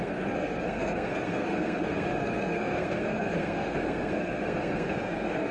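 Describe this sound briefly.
Heavy rain beating on a car's windshield and roof, heard from inside the cabin as a steady, unbroken wash of noise.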